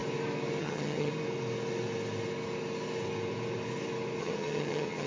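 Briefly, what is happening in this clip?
A steady machine hum holding one constant pitch, like a motor or engine running.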